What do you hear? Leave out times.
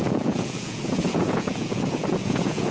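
Wind gusting hard on the microphone aboard a moving boat, over the rush of water along the hull.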